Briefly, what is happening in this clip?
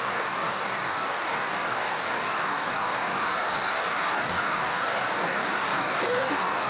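Heavy rain pouring down in a steady hiss.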